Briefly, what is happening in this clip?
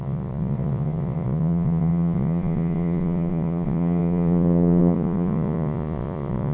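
Ford Mustang GT's V8 engine driving the car along.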